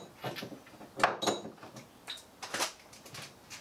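Clatter and sharp knocks of tools and objects being picked up and set down on a wooden workbench, several separate knocks with the loudest about a second in.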